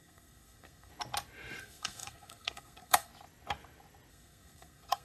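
Scattered sharp clicks and taps of a metal screw-type oil-seal puller being handled and fitted against a chainsaw crankcase, the loudest a little past halfway, with a brief high-pitched squeak near two seconds in.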